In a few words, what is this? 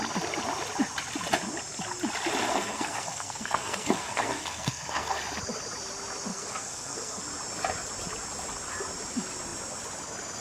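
stream water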